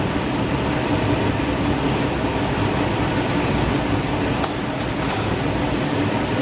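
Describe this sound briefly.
Paper roll production line running.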